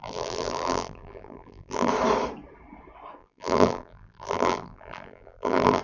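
A person slurping instant cup-ramen noodles, six short airy slurps with brief pauses between.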